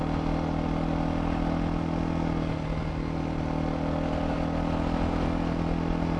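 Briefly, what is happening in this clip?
Motorcycle engine running steadily at cruising speed, heard from the rider's own bike with a low wind rush over the microphone.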